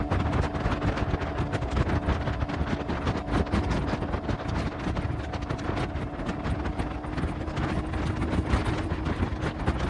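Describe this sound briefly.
Motorcycle riding at a steady cruising speed: the engine gives a steady hum, largely covered by heavy, gusty wind rush on the microphone.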